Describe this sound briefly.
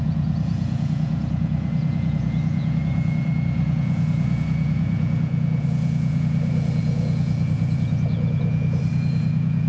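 Soviet-built 2TE10U twin-section diesel locomotive, with 10D100 two-stroke opposed-piston diesel engines, approaching under load with a freight train.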